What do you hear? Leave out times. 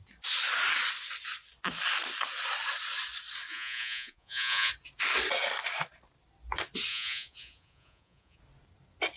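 Kinetic sand being pulled out of a plastic mould and crumbled by hand: several long stretches of rustling hiss.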